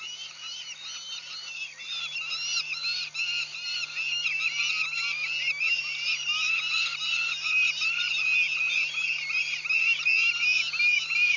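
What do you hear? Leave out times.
Saker falcon chicks begging for food at the nest as the adult arrives with prey.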